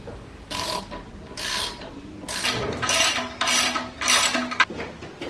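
Hand socket ratchet wrench clicking through about six short strokes, coming quicker after the first two, as bolts fixing a heavy bench vise to its stand are tightened.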